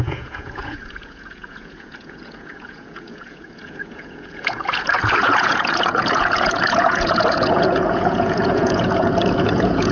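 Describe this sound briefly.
Water rushing and gurgling past a pedal boat's hull and propeller, picked up by a camera at and below the waterline.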